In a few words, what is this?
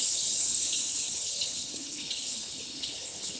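insects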